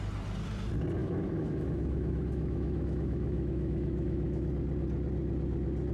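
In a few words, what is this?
car engine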